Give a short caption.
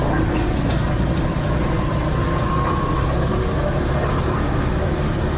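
Motorbike underway, heard from on the bike: a steady, even run of engine, road and wind noise, heaviest in the low rumble.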